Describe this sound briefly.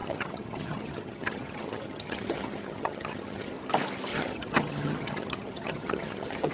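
Water lapping and dripping against a small boat's hull as it moves slowly, many small sharp splashes over a steady wash, with a faint steady low hum underneath.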